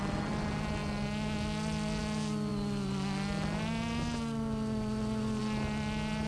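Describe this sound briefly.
Quadcopter drone's propellers and motors humming while it hovers and manoeuvres, several close rotor tones wavering up and down together as it adjusts. There is a faint high whine above them.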